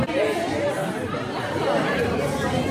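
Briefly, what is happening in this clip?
Chatter of many people talking at once around restaurant tables, overlapping voices filling a large dining room.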